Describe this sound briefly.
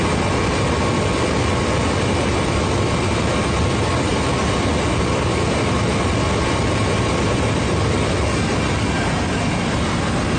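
Helicopter engine and rotor noise heard inside the cabin in flight.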